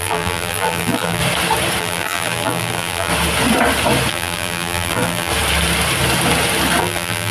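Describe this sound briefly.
Chowmein noodles and vegetables frying in a kadhai over high heat, a steady faint sizzle, with a spatula stirring and knocking against the pan at irregular intervals.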